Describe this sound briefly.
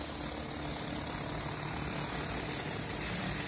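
Hot-water pressure washer running steadily, its rotary flat surface cleaner spraying hot water and steam onto concrete: a constant hiss over a steady engine hum.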